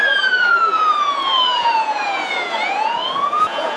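Ambulance siren wailing: its pitch falls slowly for nearly three seconds, then rises again before breaking off near the end, over the noise of a crowd.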